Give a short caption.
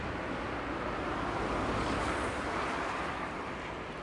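Road traffic noise.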